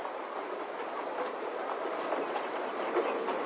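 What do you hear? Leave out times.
Two Beyer Peacock-built narrow-gauge 0-6-0 tank steam locomotives working together, a continuous clatter of running gear and exhaust.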